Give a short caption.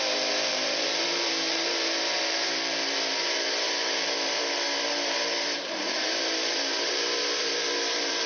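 Modified pulling tractor's engine at full throttle, dragging the weight sled.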